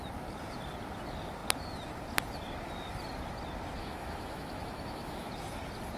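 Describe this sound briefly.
Steady rushing outdoor background noise.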